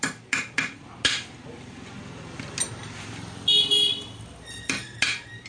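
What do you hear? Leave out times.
Hammer striking a pointed screwdriver-type punch against the bearing in a pump motor's cast end shield: about ten irregular, sharp metallic strikes as he tries to drive out a bearing that is stuck too tight to come out.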